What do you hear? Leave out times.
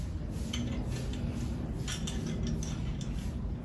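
Light, irregular metallic clicks and clinks of bicycle headset parts being handled and fitted on a fork steerer tube, over a low, steady rumble.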